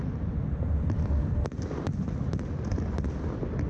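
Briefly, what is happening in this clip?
Fireworks going off continuously.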